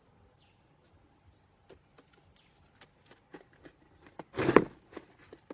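Cardboard box trap's flap doors slamming shut in one sharp, loud thud about four and a half seconds in, after a run of scattered light clicks and taps.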